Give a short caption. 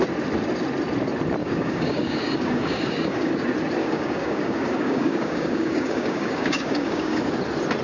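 Vintage electric tram running along its track, heard from aboard an open-sided wooden car: a steady rumble of steel wheels on the rails with occasional clicks of rail joints.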